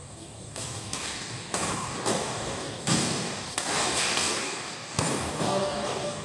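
Badminton rackets striking a shuttlecock in a fast doubles rally: about eight sharp cracks, one every half second to second and a half, each echoing in a large hall.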